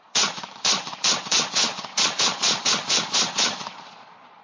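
SKS rifle in a bullpup stock firing twelve quick semi-automatic 7.62×39 mm shots, up to about four a second, with two brief pauses in the string. Each shot carries a short echo, and the echo fades out after the last shot.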